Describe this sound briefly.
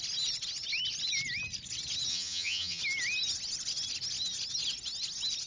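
Bird-lure recording of a noisy mixed flock of many small wild birds: dense, continuous chirping and twittering.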